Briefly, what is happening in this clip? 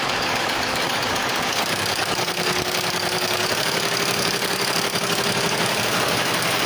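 Multi-head computerized embroidery machine running, its many needle heads stitching together with a steady, rapid mechanical clatter.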